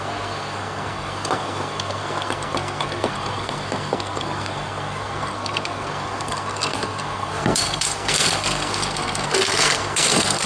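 A metal scoop digging into a bin of ice cubes and ice clattering into a plastic bottle: a dense run of clinks and crunches starting about two-thirds of the way through. Before that, light knocks and clicks of plastic jugs being handled, over a steady low hum.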